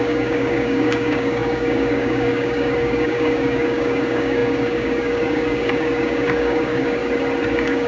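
Steady electrical hum with one constant mid-pitched tone over a hiss, with a few faint clicks from the monitor's front-panel menu buttons being pressed.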